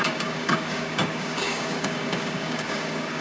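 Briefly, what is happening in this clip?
Work with a tool under a car's dashboard, fastening a 10 mm nut: a few loud rasping bursts.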